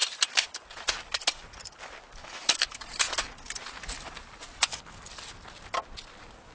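Collapsible ladder being set up and climbed: a quick run of sharp clicks and knocks, then scattered single knocks over a low rumble.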